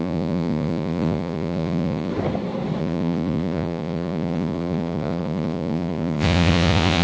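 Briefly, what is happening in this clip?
Rice drying plant machinery running: a steady low hum under a wide rushing noise.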